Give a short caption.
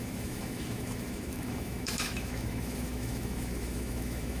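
Scattered light clinks and taps of a wire-mesh kitchen strainer against a stainless steel pot and a glass bowl of ice water, over a steady low hum.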